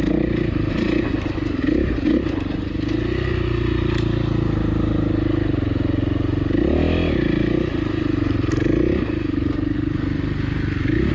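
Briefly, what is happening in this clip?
Dirt bike engine running under way on a trail, its revs rising and falling again and again with the throttle, with clatter and knocks from the bike over rough, rocky ground.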